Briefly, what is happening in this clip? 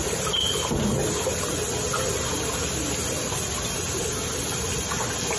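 Hand dish-washing at a kitchen sink: scattered clinks and knocks of utensils and a pan being handled, over a steady hiss.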